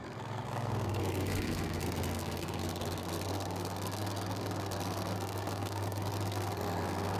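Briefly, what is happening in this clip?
Roots-supercharged 511 Hemi V8 of a 1970 Chevelle doorslammer.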